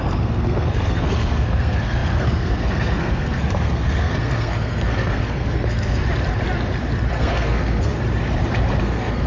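Steady rush of a fast-flowing river, with wind rumbling on the microphone.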